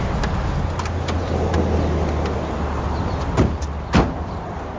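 Porsche 944 Cabriolet's engine idling with a low steady hum, then two car doors shut with sharp thuds about half a second apart, the second the louder; the hum fades after the second door.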